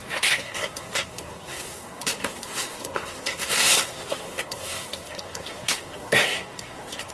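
Long-handled shovel scraping and scooping wet mud off a path: a series of separate scrapes and knocks a second or two apart, with one longer scrape about halfway through.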